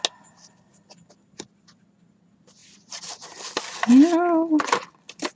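Craft paper rustling and crinkling as it is handled and creased, with scattered sharp clicks and taps early on and a denser crinkling burst about two and a half seconds in. A short hummed voice sound comes from the person about three and a half seconds in.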